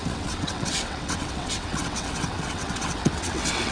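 Wooden graphite pencil writing on paper: faint, short scratching strokes of hand lettering.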